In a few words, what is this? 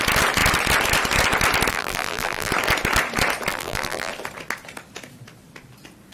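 applause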